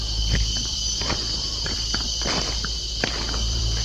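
Steady high-pitched chorus of rainforest insects, with irregular footsteps on the forest floor.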